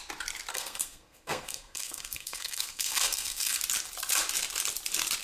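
A cardboard 2019-20 Donruss Choice basketball card box being opened by hand and its contents handled: irregular crinkling and rustling of cardboard and wrapper, busiest a little past the middle.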